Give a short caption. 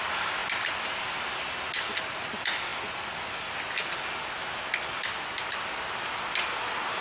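Irregular sharp metallic clicks of a hand ratchet as the brake hose banjo bolt is wound into a new front brake caliper.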